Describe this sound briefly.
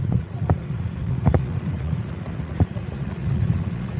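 A vehicle driving over a rough road.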